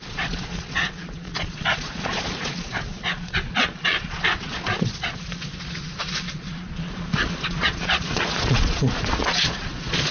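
Shiba Inu moving about excitedly, giving short panting breaths and small whimpers, with many quick irregular sounds as it hurries around; the dog has been led to expect a walk.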